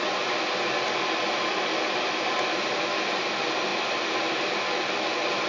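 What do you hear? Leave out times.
Exhaust fan of a homemade fume vent hood running steadily, drawing air through the hood to carry away chemical fumes; an even, constant rush with a faint steady hum.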